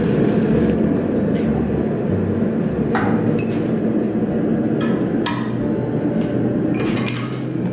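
A gas forge's burner running with a steady rush, with a handful of sharp metallic clinks of blacksmithing tools (tongs and hammer) against steel, a few ringing briefly.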